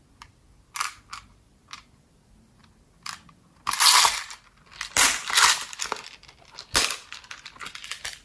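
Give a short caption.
Hard plastic shell-shaped storage cases handled and pried open by hand: bursts of rustling and scraping plastic.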